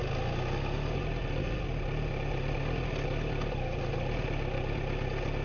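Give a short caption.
Kawasaki Z900RS inline-four engine running through its stock full exhaust system, heard from the rider's seat.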